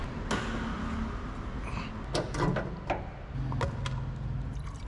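A string of clicks and clunks as the Honda City's door and bonnet are worked and the bonnet is opened, over a low steady rumble.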